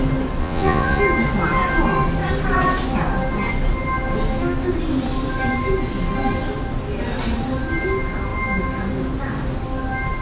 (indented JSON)
{
  "title": "Chiayi Station, Taibao City, Taiwan - walking in the Station",
  "date": "2017-04-18 08:17:00",
  "description": "In the station, From the station platform to the station hall",
  "latitude": "23.46",
  "longitude": "120.32",
  "altitude": "14",
  "timezone": "Asia/Taipei"
}